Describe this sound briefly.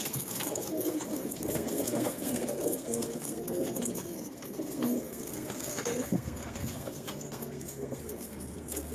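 Domestic fancy pigeons cooing, several at once and overlapping.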